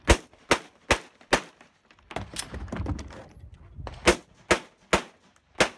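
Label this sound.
pistol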